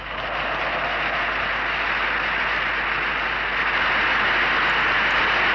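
A large crowd applauding in a 1930s speech recording played back from a computer, an even wash of sound that swells in at the start and holds steady until playback stops near the end.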